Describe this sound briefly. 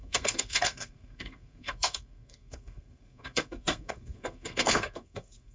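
Irregular clicks, taps and short scrapes of hands handling cables and plastic fan parts inside a computer case.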